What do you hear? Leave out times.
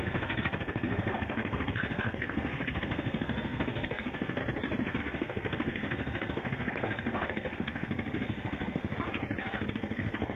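Kato excavator's diesel engine running steadily as the machine crawls onto a moored boat.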